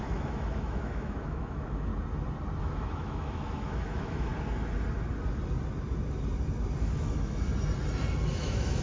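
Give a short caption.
A car driving along a paved road.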